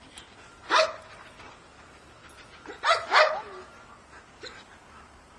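Labrador retriever barking: one bark about half a second in, then two quick barks in a row about two seconds later.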